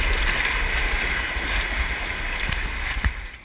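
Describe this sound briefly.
River water rushing and splashing around a kayak moving through a rapid, with paddle splashes and a low rumble on the microphone.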